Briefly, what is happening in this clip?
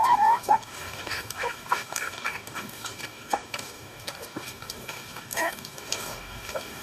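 Backyard hens clucking while they feed, with many short sharp taps of beaks pecking at food on concrete.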